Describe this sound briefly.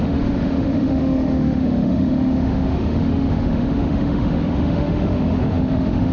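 Racing kart's small engine running hard, heard on board the kart.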